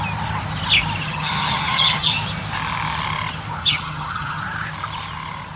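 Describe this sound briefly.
A dawn chorus of many bird species in African bushveld: chirps, sharp rising whistles and a fast trill over a string of low repeated calls, with a steady low hum underneath.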